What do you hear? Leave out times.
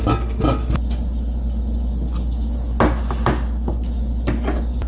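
Metal spoons scooping and scraping thick sauce pastes into a small ceramic bowl.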